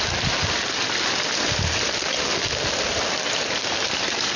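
Rain shower falling steadily: an even hiss dotted with the ticks of individual drops striking leaves.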